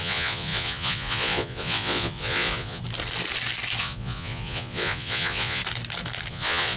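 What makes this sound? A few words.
foil wrapper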